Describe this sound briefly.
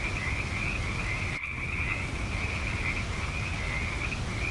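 Rainforest ambience.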